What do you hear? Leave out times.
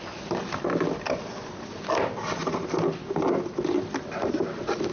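A lid being set and pressed onto a fluted storage box that hides a power strip.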